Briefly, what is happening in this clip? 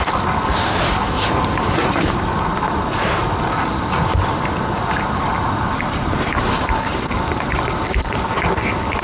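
A cat chewing and crunching a moth it has caught: scattered small sharp crunches with pauses between.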